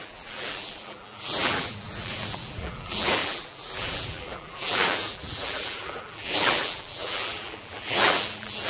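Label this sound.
scythe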